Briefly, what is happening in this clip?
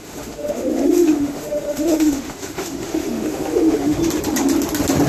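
A flock of fancy pigeons cooing continuously, many low, wavering calls overlapping.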